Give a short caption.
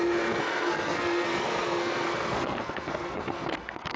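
Road traffic noise from a moving vehicle.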